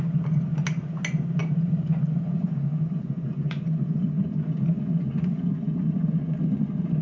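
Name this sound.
spoon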